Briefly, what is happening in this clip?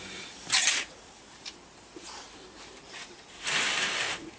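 Handling noises from working a manual tile cutter and breaker on a long scored porcelain tile.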